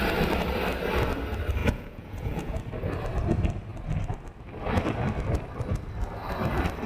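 Wind buffeting the microphone of a camera mounted on a moving car, over a low rumble of road and traffic noise. It dips quieter for a moment around two seconds in and again around four seconds in.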